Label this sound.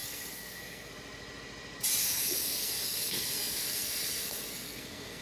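pneumatic machine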